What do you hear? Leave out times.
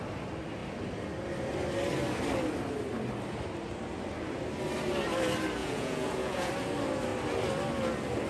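Several 410 sprint car V8 engines race around a dirt oval. Their overlapping notes rise and fall as the cars power down the straights and lift for the corners.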